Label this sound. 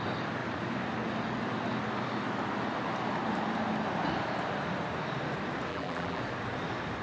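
river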